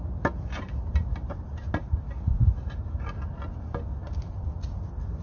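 Black electrical tape being peeled and unwound off a debarked wooden cane, giving irregular sharp crackling clicks as it comes away, over a low steady rumble.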